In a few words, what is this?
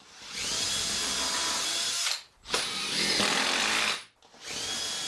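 drill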